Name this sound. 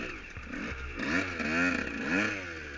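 motorcycle engine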